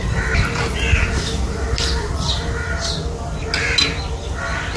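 Birds chirping in short, scattered calls, with a few light knocks and a low steady rumble underneath.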